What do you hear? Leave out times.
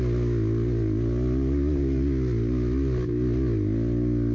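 Honda Bros 125 single-cylinder four-stroke engine being ridden hard off-road, its pitch rising and falling constantly as the throttle is worked on and off.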